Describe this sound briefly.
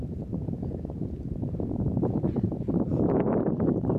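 Wind buffeting the microphone.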